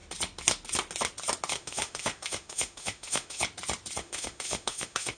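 A deck of oracle cards being shuffled by hand: a quick, even run of soft card slaps and riffles, several a second, without a break.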